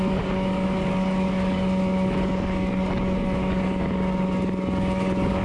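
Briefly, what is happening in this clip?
Mirocopter SCH-2A coaxial ultralight helicopter in level cruise flight: engine and rotors make a loud, steady drone that holds one pitch throughout.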